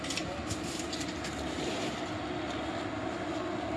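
Large tracked excavator's diesel engine running steadily at idle, with a few light clicks in the first second and a half.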